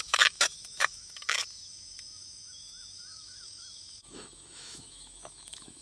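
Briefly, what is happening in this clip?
Insects chirring steadily in the background, a high, even drone.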